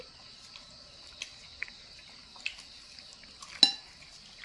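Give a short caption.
Soft crunching and chewing of a crispy bread snack, with scattered small clicks and crackles.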